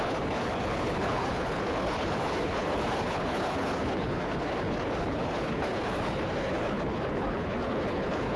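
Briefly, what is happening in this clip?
Sport motorcycle on the move: engine running under a loud, steady rush of wind over the microphone, with no clear changes in pitch.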